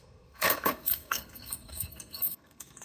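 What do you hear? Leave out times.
Rusty steel bicycle parts clinking and clanking as they are handled and set down.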